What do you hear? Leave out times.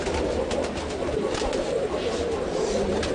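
Many domestic pigeons cooing together in a loft, a continuous overlapping murmur of coos, with scattered sharp clicks.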